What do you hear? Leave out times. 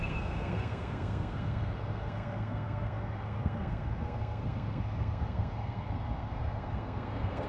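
Jet engines of Boeing 777-200F freighters landing.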